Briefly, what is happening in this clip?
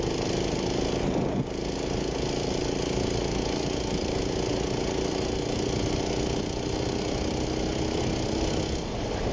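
Racing kart engine heard on board. Its pitch climbs steadily as the kart speeds up.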